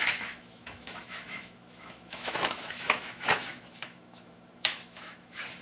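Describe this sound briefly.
Wax crayon scribbling on paper laid on a wooden table.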